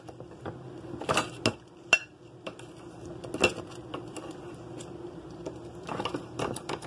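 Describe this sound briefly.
A utensil tapping and scraping against a glass blender jar of thick meat paste, in scattered clicks.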